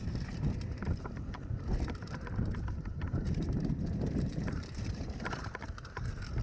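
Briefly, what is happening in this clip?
Mountain bike descending a dry dirt trail: knobby tyres crunching over the dirt and the bike clattering over bumps, with wind rushing on the microphone, in surges as the speed rises and falls.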